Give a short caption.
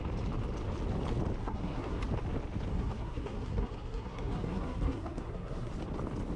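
Steady wind buffeting on the microphone while riding an electric mountain bike, with tyre noise and frequent small knocks and rattles from the bike over rough ground.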